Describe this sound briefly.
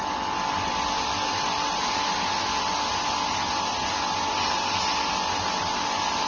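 Small induction melting furnace running under power, giving a steady high-pitched whine over an even hiss.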